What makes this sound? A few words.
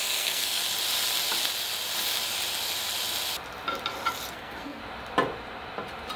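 frying food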